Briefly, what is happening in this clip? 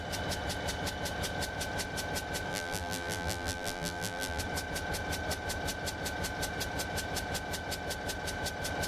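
EMD GT-26 locomotive's two-stroke diesel engine running steadily, with a fast, even pulsing and a constant high whine.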